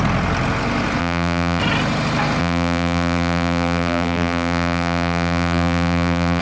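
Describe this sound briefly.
JCB Model 4 backhoe loader's diesel engine running while the backhoe arm digs, with short whining glides from the hydraulics as the controls are worked.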